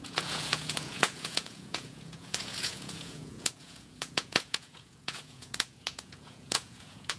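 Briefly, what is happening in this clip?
Smoky fire on the ground crackling, with many sharp, irregular pops and snaps.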